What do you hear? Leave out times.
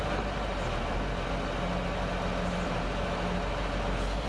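Diesel engines of a JCB wheel loader and farm tractors running steadily while the loader works.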